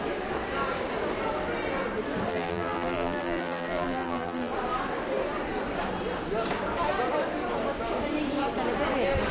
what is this
Traditional Farmers market in middle fall season in small town in meat section